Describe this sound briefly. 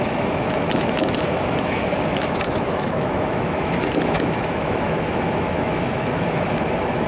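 Steady running noise of a moving vehicle heard from inside the cabin.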